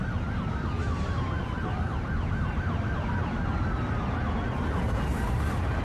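Emergency vehicle siren wailing in a fast up-and-down yelp, fading near the end, over a steady low traffic rumble.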